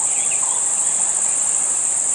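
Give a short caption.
Steady, high-pitched insect chorus with scattered faint chirps.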